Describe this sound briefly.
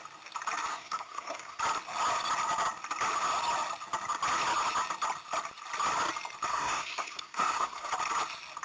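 Strong gusty wind rushing over the microphone aboard a small sailboat on choppy water: a loud, rough noise that swells and drops with each gust.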